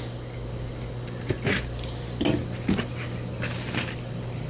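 Cardboard shipping box being opened by hand: packing tape pulled free and the flaps lifted, giving a few short sharp scrapes and cracks of cardboard and tape, over a steady low hum.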